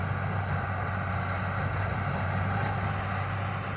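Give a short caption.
John Deere tractor engine running steadily at a constant speed while driving a rotary cutter (bush hog) mowing brush.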